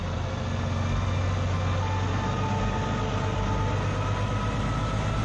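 Kenworth K200 truck's diesel engine running with a steady low drone as the truck pulls slowly past, growing a little louder near the end as it comes alongside.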